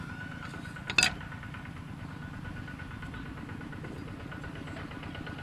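Cleaver knocking on a wooden stump chopping block while chilies are cut: one sharp knock about half a second in and another near the end. Under it runs a steady low, evenly pulsing engine-like hum, like a small engine idling.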